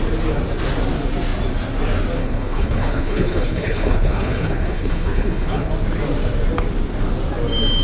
cologne, maybachstrasse, saturn hansa neubau
im verkaufs-kassenbereich des saturn neubaus - kassendruckerorchester, stimmengewirr, das permanente hochtönige piepen von sicherungsanlage
soundmap nrw: social ambiences/ listen to the people - in & outdoor nearfield recordings